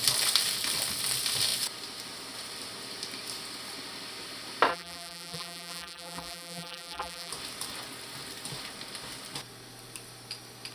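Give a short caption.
A few sharp clicks and knocks of kitchen utensils.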